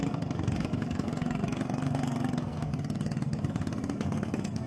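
Small racing boat's engine running hard as the boat speeds past, a continuous fast-firing drone whose pitch drops a little past the middle.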